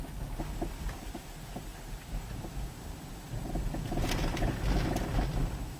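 Low rumble of a car's cabin while driving on a city street, with scattered knocks and rustles that grow louder and rougher about three and a half seconds in and ease off near the end.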